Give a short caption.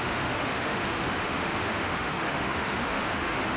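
Steady rush of a rocky mountain river pouring over boulders and small waterfalls.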